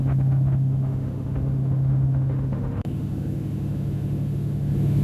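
A ferry's engine drones steadily as the boat moves through the water, a low hum with a few faint splashes from the wake. The drone shifts abruptly at an edit about halfway through and carries on much the same.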